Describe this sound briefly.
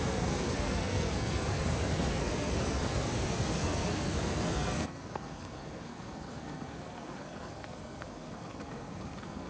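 A river in flood after heavy rain, its muddy torrent rushing in a loud steady rush.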